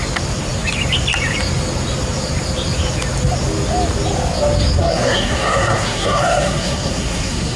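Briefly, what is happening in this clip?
Small birds chirping in short quick bursts, with a few faint clicks over a steady low background rumble.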